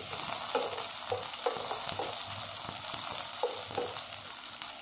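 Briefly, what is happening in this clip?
Freshly added sliced onions sizzling in hot mustard oil in a nonstick kadai.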